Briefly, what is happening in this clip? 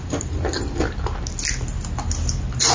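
Chocolate-coated crispy crackers being bitten and chewed close to the microphone: a run of irregular sharp crunches, some much louder than others.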